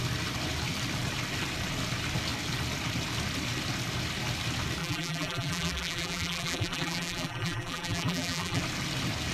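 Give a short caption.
Bathtub faucet running, a steady stream of water pouring into a foamy bath.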